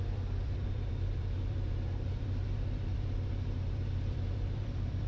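Case IH 1660 combine running steadily while harvesting soybeans, a constant low drone of its diesel engine and threshing machinery heard from inside the cab.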